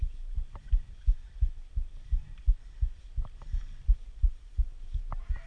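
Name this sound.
cycling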